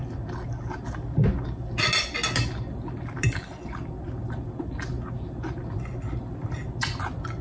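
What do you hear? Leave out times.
Close-miked chewing and mouth clicks of a person eating fish balls and salad.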